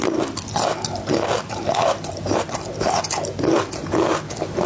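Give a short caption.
Close-miked chewing of peeled garlic cloves.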